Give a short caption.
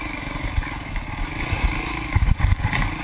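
Dirt bike engine running hard on a race trail, its pitch rising and falling as the rider works the throttle, with repeated knocks and clatter from the bike bouncing over rough ground.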